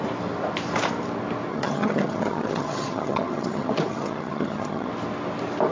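Inside a stopped 205-series electric train car: a steady hum from the waiting train, with a few sharp knocks and clunks, the loudest about four seconds in and again near the end.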